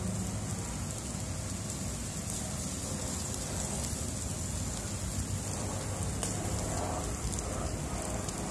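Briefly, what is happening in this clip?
Whole fish sizzling in a wire grill basket over hot charcoal: a steady hiss with occasional sharp pops and crackles.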